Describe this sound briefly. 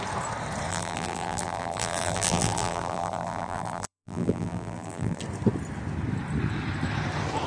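Footsteps of a person walking on a paved path, mixed with rustling and handling noise from a hand-held phone.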